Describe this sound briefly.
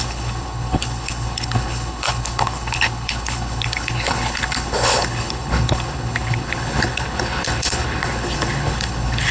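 Konica FS-1 35 mm SLR being handled, with scattered small plastic and metal clicks.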